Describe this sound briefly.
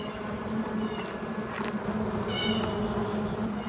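Honey bees buzzing around an open horizontal Layens hive: a steady low hum of many wingbeats.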